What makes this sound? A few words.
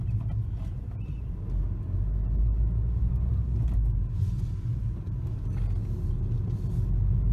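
car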